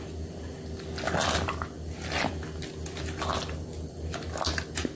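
A spoon stirring thick mashed vegetable bhaji in a steel pot: soft wet squelching strokes about a second apart, the first the loudest.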